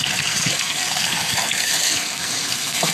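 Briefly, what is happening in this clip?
Water trickling and dripping off the edge of a wooden sand-and-water play trough.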